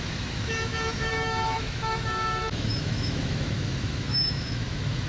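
A vehicle horn honking several times over about two seconds, the middle blast the longest, over the steady rumble of road traffic.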